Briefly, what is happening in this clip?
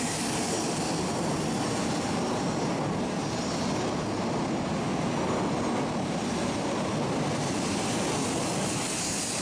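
N700 series Shinkansen train pulling out of the platform and gathering speed as its cars slide past, a steady rail running noise.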